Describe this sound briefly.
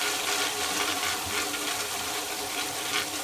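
Vintage Standard Ejecto forward-trap toilet flushing a bowlful of leaves.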